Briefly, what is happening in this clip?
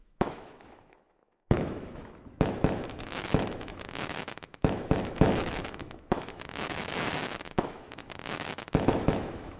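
Fireworks going off: a dense run of bangs and crackling.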